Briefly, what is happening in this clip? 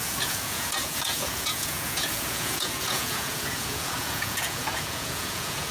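Metal ladle scraping and clanking against a wok as food is stir-fried, over a steady sizzle.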